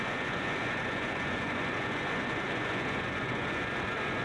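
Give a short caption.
RC model airplane's motor and propeller running at full throttle, heard from on board.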